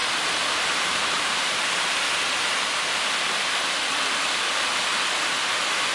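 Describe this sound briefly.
Water pouring down a curved, stepped water-wall fountain, making a steady rushing splash with a hiss-like high-pitched sound.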